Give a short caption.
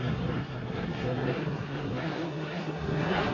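Twin-engine jet airliner climbing out after takeoff overhead.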